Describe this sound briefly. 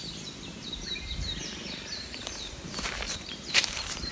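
Outdoor ambience with a low rumble.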